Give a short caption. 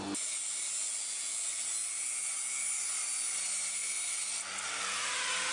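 Iskra BK 850-125 angle grinder cutting steel pipe: a steady motor hum that sags briefly under load.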